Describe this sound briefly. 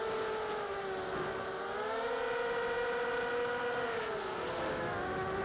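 A 5-inch FPV quadcopter's four 2206 2100 KV brushless motors on 4S, spinning GF5045 propellers: a loud, steady whine whose pitch follows the throttle.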